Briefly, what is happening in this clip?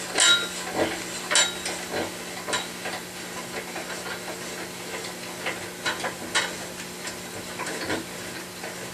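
Metal-on-metal clinks and taps as drill press parts are handled on the steel column.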